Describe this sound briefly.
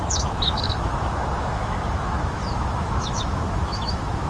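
Male bluethroat singing in scattered phrases of short, high chirps and clicks.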